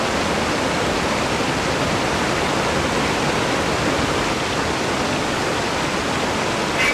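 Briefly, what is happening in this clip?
Waterfall rushing steadily, a dense even noise of falling water over rock.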